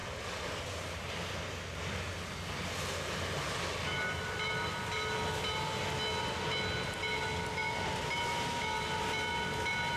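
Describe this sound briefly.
C&O 1309, a 2-6-6-2 Mallet compound steam locomotive, hissing loudly with steam as it pulls away.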